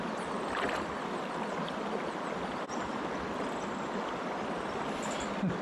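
Creek water running steadily over rocks. There is a brief splash-like sound about half a second in and a short low thump near the end, which is the loudest moment.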